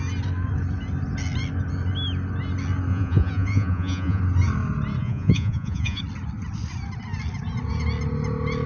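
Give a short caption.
A flock of black-winged stilts calling.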